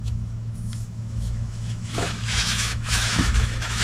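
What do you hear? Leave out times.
Shop rag rubbing and scrubbing inside the seal bores of a tractor PTO housing, cleaning them out before new seals go in. The soft wiping sounds come and go in irregular stretches, with a few small clicks, over a steady low hum.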